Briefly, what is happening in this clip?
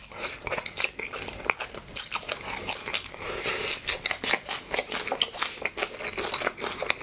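Close-miked eating of crispy fried honey-glazed chicken drumsticks: dense, irregular crunching, biting and chewing.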